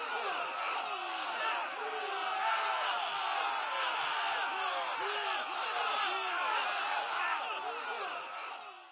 Angry Crowd - Fight
crowd, fighting, Angry